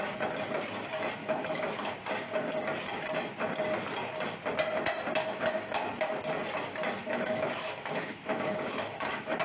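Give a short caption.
Metal ladle rapidly clanging and scraping against a steel kadai as a masala is stirred and tossed over a gas flame.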